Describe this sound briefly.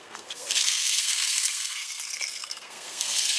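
A broom sweeping broken glass beer bottles across wet asphalt: repeated strokes of scraping, clinking glass.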